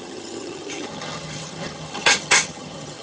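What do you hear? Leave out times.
A rocker switch clicks on, and the fume extractor's ducted fan starts.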